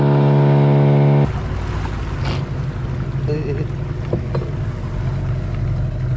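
A loud, steady horn-like tone lasting nearly two seconds that cuts off sharply, then a boat's engine running steadily.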